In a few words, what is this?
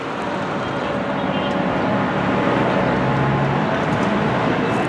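traffic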